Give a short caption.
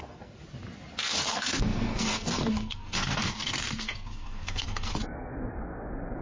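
Car tyres slowly rolling over and crushing objects in a string of cut-together clips.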